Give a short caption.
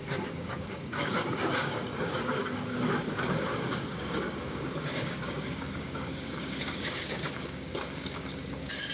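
Diesel excavator loading a dump truck: the engine runs steadily under load.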